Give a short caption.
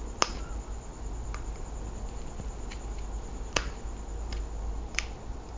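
Handling noises of an adhesive-backed foam pad being peeled, marked with a pen and pressed against a plastic wheel shell.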